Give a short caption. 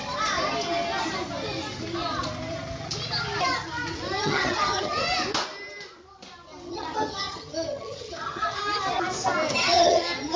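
Many children's voices talking and calling out at once, a classroom hubbub.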